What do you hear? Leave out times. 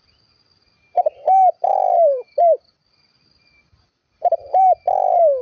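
Spotted dove cooing.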